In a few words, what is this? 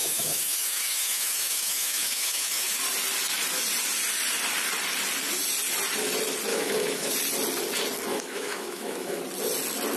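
sizzling batter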